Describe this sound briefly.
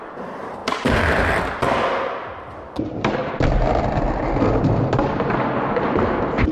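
Titanium skateboard trucks grinding along a ledge.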